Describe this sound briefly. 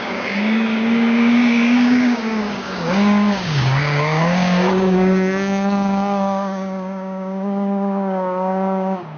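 Rally car engines revving hard through a snowy corner, their pitch swooping up and down with the throttle. Two brief cuts to silence split the sound into three passages, one car after another.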